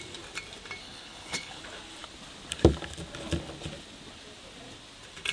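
Light handling sounds of stems and blackberries being picked from a wicker basket and dropped into a glass teapot: scattered soft clicks and taps, a couple of faint glass clinks, and one dull knock about two and a half seconds in.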